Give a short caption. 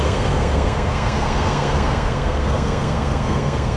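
Sailboat's engine running steadily under way, a continuous low rumble with a haze of wind and water noise.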